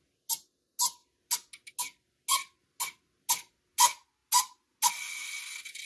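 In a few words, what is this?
servo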